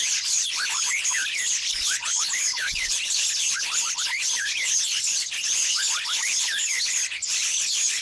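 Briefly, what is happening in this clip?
Bird-lure recording of many small songbirds chirping and twittering at once, a dense, noisy chorus of overlapping high calls.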